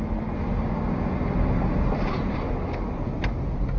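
Steady road and engine rumble of a moving car, heard from inside the car, with a few faint ticks in the second half.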